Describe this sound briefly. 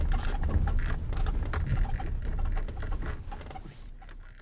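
Vehicle cabin sound while driving slowly: a steady low rumble of engine and tyres.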